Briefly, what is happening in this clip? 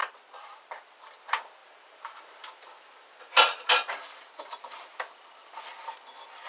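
Scattered clicks and clinks of a hex key against the metal upper wheel of a 9-inch bandsaw.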